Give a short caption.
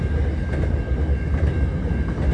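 Freight train of container wagons rolling past at a level crossing: a steady, loud rumble of wheels on the rails, with a steady high tone above it.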